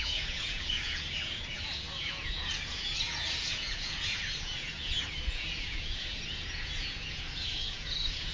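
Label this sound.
birds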